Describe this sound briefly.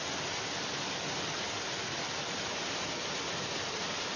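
Steady rushing of water falling down the stone wall of the mill race, an even hiss with no breaks.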